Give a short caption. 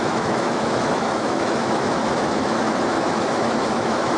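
Heavy rain pouring steadily.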